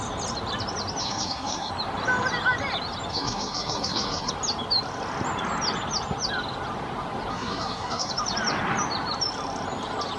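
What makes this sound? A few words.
songbird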